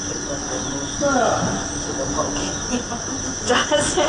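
A steady, high-pitched insect chorus, like crickets, with a short falling sound about one and a half seconds in. Voices come in just before the end.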